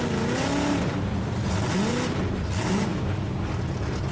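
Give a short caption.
Demolition derby car's engine heard from inside the stripped car, revved hard again and again.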